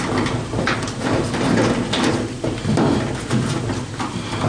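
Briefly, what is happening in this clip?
Screwdriver working the terminal screws on a clothes dryer's power-cord terminal block.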